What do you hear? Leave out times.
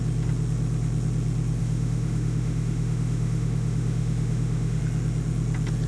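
Steady low electrical hum, mains hum around 100 Hz with overtones, from the radio test bench.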